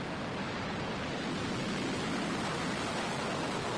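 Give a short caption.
Soyuz-2 rocket's first-stage engines roaring at ignition and liftoff, a loud continuous rumbling roar.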